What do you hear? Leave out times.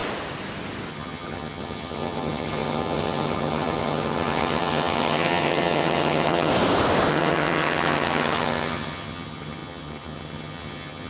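Wind blowing across the microphone: a steady rushing noise that swells in four gusts.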